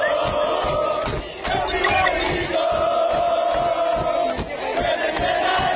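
Large crowd chanting together in long drawn-out calls, with a brief break about one and a half seconds in, over a run of low thumps.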